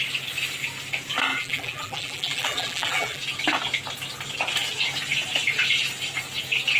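Hot oil sizzling and crackling in a steel kadai as fried rohu fish steaks are lifted out, with a few sharp clinks of a metal slotted spoon against the pan and plate.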